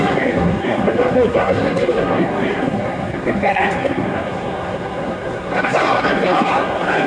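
Indistinct voices of the arena crowd and people around the cage calling out, faint and scattered, beneath a pause in the commentary.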